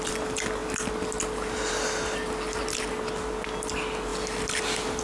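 Soft eating sounds: scattered small clicks and mouth smacks as a person tastes food from his fingers and handles a small plastic container with a spoon, over a steady hum.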